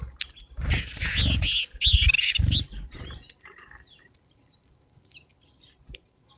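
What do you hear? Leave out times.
Small finches at a seed feeder right by the camera microphone: scattered short chirps.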